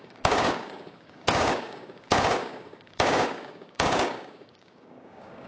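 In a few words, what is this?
rifle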